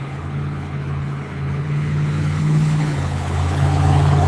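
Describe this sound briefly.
Thunder over steady rain.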